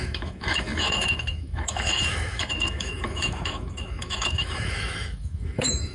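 Light metallic clicks and scrapes of fingers working the drain screw on a small engine's carburetor float bowl, draining the leftover fuel. The sharpest click comes about five and a half seconds in.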